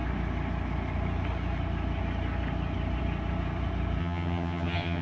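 Steady low hum of background room noise, with a faint short high blip near the end.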